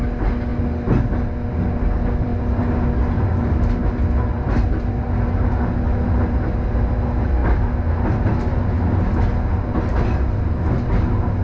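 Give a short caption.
Hakodate city tram, heard from inside the car, pulling away from a standstill.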